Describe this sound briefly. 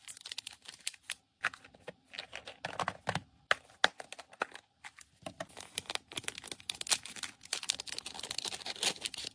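Close-up handling of plastic packaging: thin clear plastic bags crinkling and rustling, mixed with sharp clicks and taps of small plastic containers and lids.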